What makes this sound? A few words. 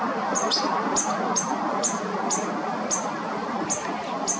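goldfinch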